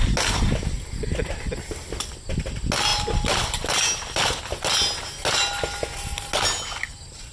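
A string of about a dozen gunshots at an irregular pace: a few at the start, a pause, then a quick run of shots. Several are followed by a short metallic ring.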